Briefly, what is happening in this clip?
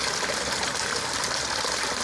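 Steady trickle of running water, an even rushing hiss with a few faint ticks.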